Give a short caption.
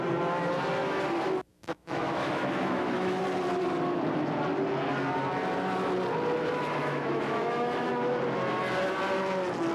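A field of V8 stock car engines running at race speed around a short oval, the pitch rising and falling again and again as cars go by and work through the turns.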